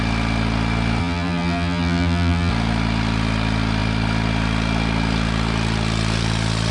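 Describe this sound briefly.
Farmtrac tractor's diesel engine running steadily under load while pulling a harrow.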